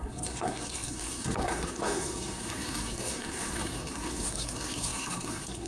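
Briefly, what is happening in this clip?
Hot soy-sauce pickling brine poured from a stainless steel saucepan over sliced green peppers in a stainless steel container, a soft steady pouring hiss.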